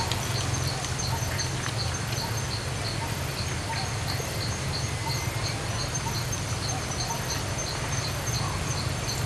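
Insects chirping in an even, steady rhythm of about two or three high pulses a second, over a steady low rumble.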